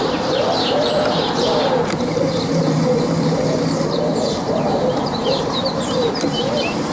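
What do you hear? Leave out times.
Many small birds chirping and twittering over a steady low background hum, with a couple of faint clicks.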